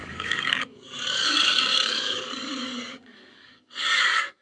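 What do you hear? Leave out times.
Two brown bears vocalising as they wrestle on their hind legs: rough, breathy huffs and growls. Two longer stretches come first.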